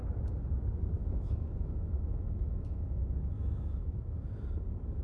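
Film soundtrack ambience of an enclosed machine-like room: a steady low rumbling drone, with a few faint clicks.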